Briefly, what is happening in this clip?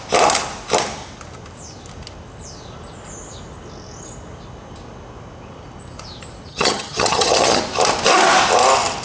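Impact wrench hammering in several short bursts of rapid blows.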